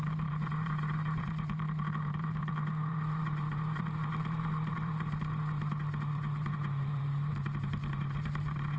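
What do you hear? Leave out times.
Honda CBR1000RR inline-four engine heard onboard from the fuel tank, running at speed with a steady note.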